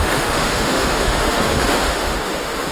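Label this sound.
ocean waves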